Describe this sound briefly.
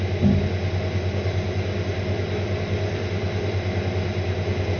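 Steady low hum with a faint even hiss and no speech, the background noise of a home recording.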